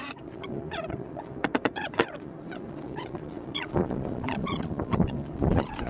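Hand work on a building job: a few sharp knocks and clicks about one and a half seconds in, with squeaks and rustling around them.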